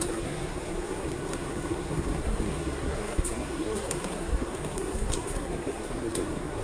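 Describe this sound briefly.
Fingers squishing and mixing pea pulao rice on a steel plate: soft wet squelches with scattered faint clicks, over a steady low hum.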